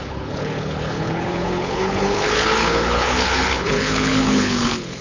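Formula 5000 race car's V8 engine accelerating hard on track, rising in pitch, with a sharp break about three and a half seconds in as it shifts up, then falling away near the end.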